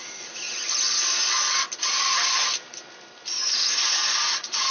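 Cordless drill turning a half-inch tap, run in about four short bursts with brief stops, chasing paint-clogged threaded holes in a motor bracket.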